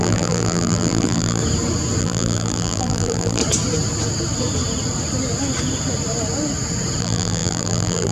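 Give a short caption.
Steady high-pitched drone of a forest insect chorus, running as two even bands throughout.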